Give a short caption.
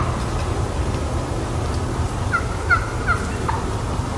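Wild turkey hens calling from the roost: scattered short, soft notes.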